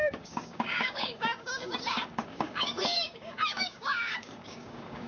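Young voices shouting and exclaiming without clear words, dying down about four seconds in.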